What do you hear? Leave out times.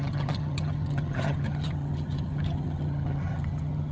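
Mini excavator's diesel engine running steadily at one speed while digging a trench, with scattered knocks and clicks of the bucket and a steel digging bar in the clay soil.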